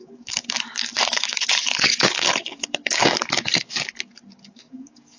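Foil booster-pack wrapper crinkling and crackling as it is torn open and handled, a dense run of sharp crackles for about three and a half seconds.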